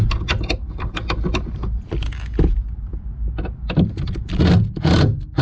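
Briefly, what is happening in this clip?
Hand tools working metal fasteners: a box wrench snugging bolts at the seat-mount brackets and a screwdriver turning screws, a run of clicks, scrapes and knocks.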